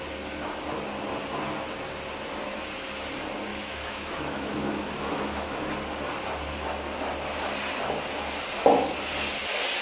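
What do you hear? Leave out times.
Hands scrubbing a dog's shampoo-lathered fur, wet rubbing and squishing, over a steady motor-like hum.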